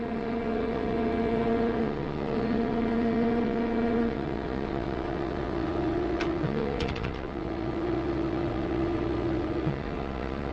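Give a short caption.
Cat skid steer's engine running steadily.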